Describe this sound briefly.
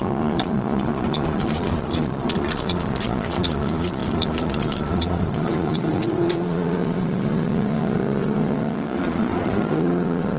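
Ford Mustang (S197) engine heard from inside the cabin while driving.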